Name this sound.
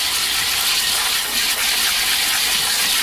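kitchen faucet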